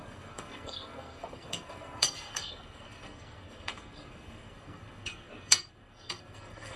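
Steel ladle clinking and scraping against a black metal wok while stirring greens and pork, a few separate sharp clinks, the loudest near six seconds in.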